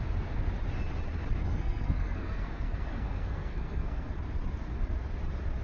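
Traffic noise from a busy city street: cars passing in a steady wash of sound, with a strong low rumble underneath.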